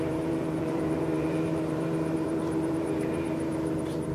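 A steady motorboat engine hum that holds one pitch, with a faint, high-pitched pulsing about five times a second above it.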